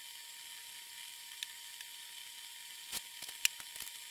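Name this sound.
furniture panels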